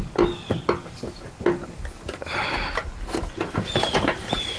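Scattered light knocks and clicks as the engine's side case is worked loose from the crankcase of a Coleman CT200 mini bike, with a short scraping rush about two and a half seconds in.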